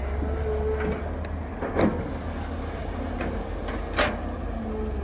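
Excavator's diesel engine running steadily under a faint whine, with two sharp knocks, one about two seconds in and another about four seconds in.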